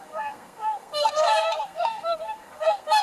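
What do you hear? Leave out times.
A flock of whooper swans calling.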